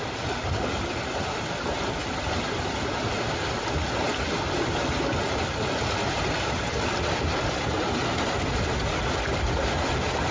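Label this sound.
rushing water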